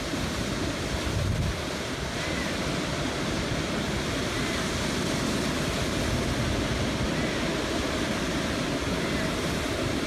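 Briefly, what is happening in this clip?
Heavy ocean surf breaking and churning over a rocky shore: a steady rush of water.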